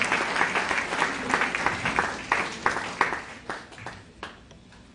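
Audience applause, dense at first, then thinning to a few scattered claps and dying away about four and a half seconds in.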